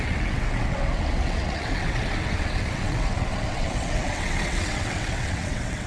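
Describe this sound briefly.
Diesel multiple-unit passenger train running past close by, with a steady low engine rumble and rail noise.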